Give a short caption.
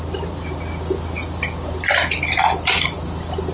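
A man eating close up: chewing.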